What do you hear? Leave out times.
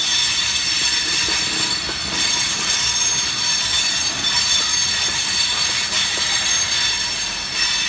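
Freight train of tank cars rolling steadily past: a constant rumble of wheels on rail with a steady, high-pitched squeal of the wheels on the rails laid over it.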